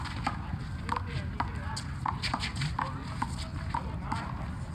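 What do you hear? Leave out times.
Rubber handball rally.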